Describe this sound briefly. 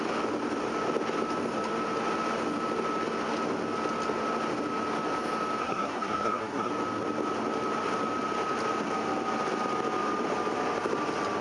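Interior running sound of a JR 203 series electric train at speed: a steady rumble of wheels and running gear.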